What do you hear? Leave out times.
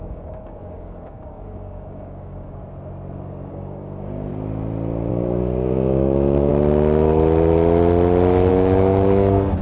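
BMW R nineT's air/oil-cooled boxer twin heard from the saddle while riding.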